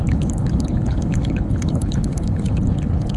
Soundscapes > Nature
A trickling stream near the beach.